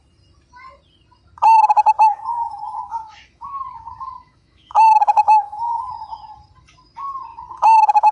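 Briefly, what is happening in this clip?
Zebra dove (perkutut) cooing: a series of rolling coos.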